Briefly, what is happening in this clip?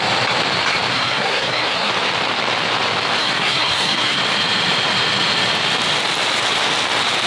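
Steady rain on the tent, mixed with pork and onions sizzling on a griddle over a gas camp stove.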